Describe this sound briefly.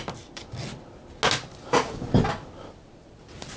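Plastic retaining clips of a Lenovo IdeaPad 330's case snapping loose one after another as a plastic guitar pick is worked along the seam. Faint scraping and handling first.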